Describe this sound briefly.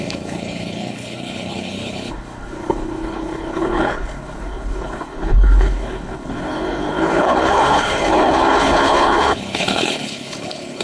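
WSK 125 two-stroke single-cylinder motorcycle being kick-started: several short bursts and coughs.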